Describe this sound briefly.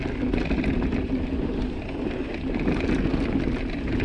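Mountain bike descending a dirt and gravel trail at speed: steady tyre noise on the loose surface and wind on the camera microphone, with short knocks and rattles from the bike over bumps.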